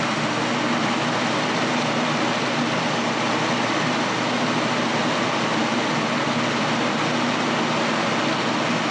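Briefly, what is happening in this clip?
Steady machine hum with an even hiss, unchanging throughout, as from a running motor or fan.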